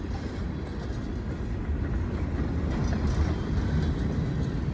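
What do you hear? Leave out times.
Freight cars rolling past at speed: a steady rumble of steel wheels on the rails, with rapid clickety-clack over the rail joints.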